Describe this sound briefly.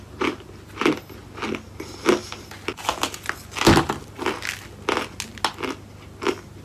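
Close-up chewing of a mouthful of dry cornstarch chunks.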